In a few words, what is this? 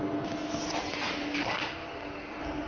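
water tap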